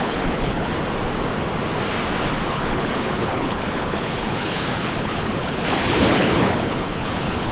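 Sea water washing and wind blowing across the microphone, a steady rush that swells a little louder about six and a half seconds in.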